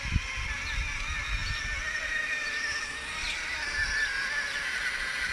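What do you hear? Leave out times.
Battery-powered children's ride-on toys driving on pavement, their electric motors giving a steady whine that wavers slightly in pitch.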